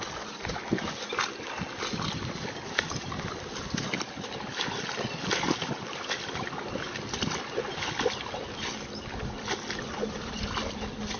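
Footsteps wading through a flooded rice paddy: irregular sloshing and splashing of water among the rice stalks, over a steady hiss of rain.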